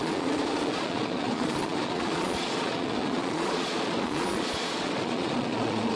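Small-block V8 of a 1967 Camaro running loud through open headers. The throttle is blipped, so the revs rise and fall a few times in the middle.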